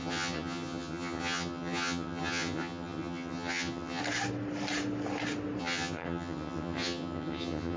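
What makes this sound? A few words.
fish cleaning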